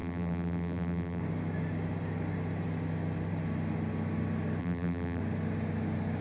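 Excavator's diesel engine running steadily with a low, even drone and no revving.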